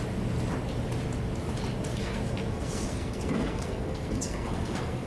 University of Colorado Boulder, Regent Drive, Boulder, CO, USA - UMC Computer Lab
4 February 2013, 14:00